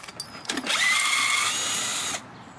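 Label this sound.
power drill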